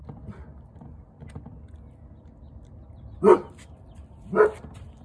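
A dog barking twice, about a second apart, in the second half.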